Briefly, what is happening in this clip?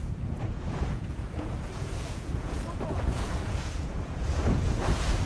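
Wind buffeting the microphone over the rush and splash of choppy sea water along the hull of a moving boat, swelling in surges of spray.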